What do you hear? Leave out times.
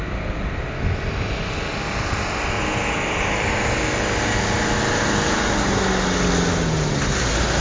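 A motor vehicle passing close by.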